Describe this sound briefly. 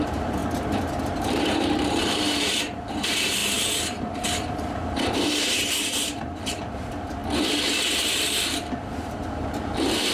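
Waldown variable-speed drill press running with a steady motor hum, its twist drill cutting into a cast-iron compressor crankcase.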